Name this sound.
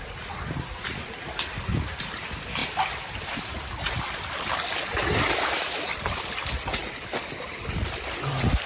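river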